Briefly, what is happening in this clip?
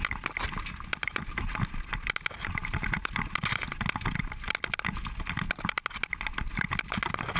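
Mountain bike descending a rough dirt and rock trail at speed: constant rattling and knocking of the bike over the bumps, with tyre rumble on dirt.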